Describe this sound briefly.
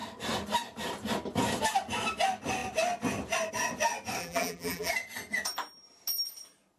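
Hacksaw cutting aluminium angle clamped in a bench vise.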